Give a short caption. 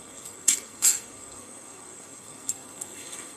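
Perforated metal skimmer clinking against a metal pot of water as boiled momos are scooped out: a few sharp clinks.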